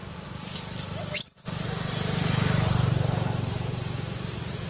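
Low steady engine drone that swells and fades in the middle, with one short high chirp that rises and falls about a second in.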